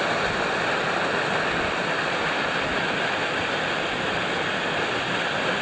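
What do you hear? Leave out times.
Steady rush of a small waterfall splashing down rock steps into a pool.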